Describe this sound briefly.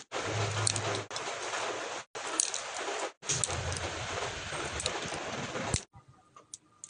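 Steel nail clipper snipping the heads off wooden matchsticks: a run of sharp clicks, with the clipped match heads clinking as they drop into a plastic bowl.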